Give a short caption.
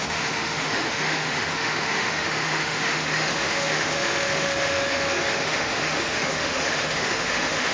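Diesel-electric locomotive engine running steadily with a deep, even hum.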